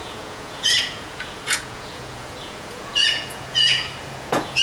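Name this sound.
cutlery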